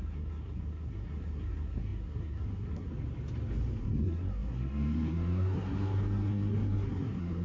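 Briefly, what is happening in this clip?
Fishing boat's engine running with a steady low drone.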